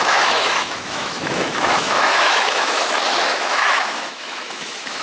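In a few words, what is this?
skis on snow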